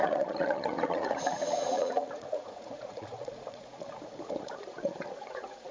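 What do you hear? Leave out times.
Scuba diver breathing through a regulator underwater.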